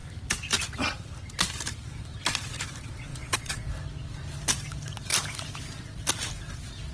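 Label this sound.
water splash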